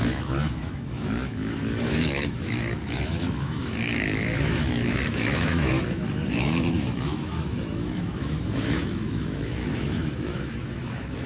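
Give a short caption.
Motocross motorcycle engines revving up and down over and over, one rise and fall after another.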